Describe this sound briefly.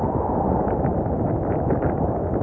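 Wind buffeting an outdoor microphone: a steady low rumble with scattered light crackles.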